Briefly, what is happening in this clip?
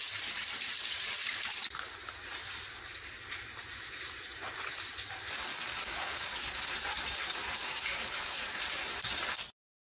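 Kitchen tap running into the sink, with splashing as hands are washed under the stream and small clinks.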